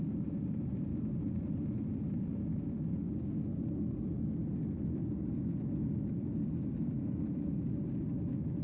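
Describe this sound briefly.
Cabin noise inside a Boeing 737-800 climbing just after takeoff: its CFM56-7B jet engines at high thrust, heard as a loud, steady deep rumble with air rushing past the fuselage.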